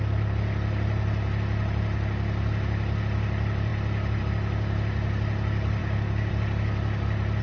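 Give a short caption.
Kubota RTV utility vehicle's engine idling steadily.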